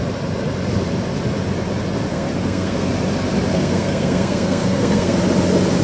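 World rice combine harvester's engine running steadily while unloading threshed paddy. A hiss grows about four seconds in as grain streams down the unloading spout into a sack.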